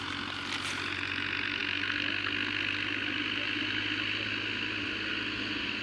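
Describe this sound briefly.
Farmtrac 60 tractor's diesel engine running hard under load, a steady drone whose pitch drifts slowly up and down as it labours to pull a trolley.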